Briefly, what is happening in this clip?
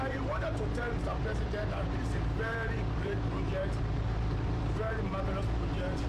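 A man talking over a loud, steady low hum inside a light-rail train carriage.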